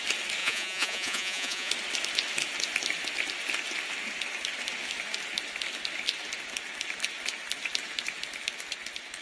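An audience applauding: many hands clapping densely, tapering off near the end.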